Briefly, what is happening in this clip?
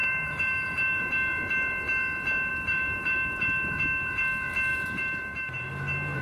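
Railroad grade-crossing warning bell ringing in rapid, evenly spaced strokes.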